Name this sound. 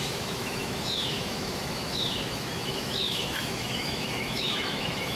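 bird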